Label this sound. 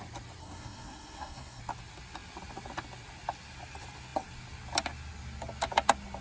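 socket wrench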